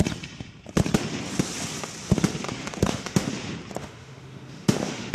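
Aerial fireworks display: shells bursting in quick succession, a string of sharp bangs, with a steady hiss between them as glittering comets rise.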